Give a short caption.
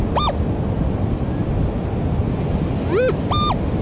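Metal detector sounding target tones: a few short beeps that rise and fall in pitch.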